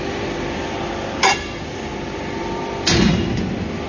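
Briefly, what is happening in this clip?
Steady hum with a held tone from a 1993 Mazak Super Turbo X 510 Hi-Pro laser cutting machine standing running. Over the hum come metallic clanks of 2 mm steel sheet and cut parts being handled.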